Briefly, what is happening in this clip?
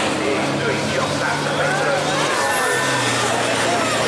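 Diesel engines of racing trucks running hard as the trucks pass along the circuit, their pitch stepping up and down. A high whistle sits over them and dips briefly several times.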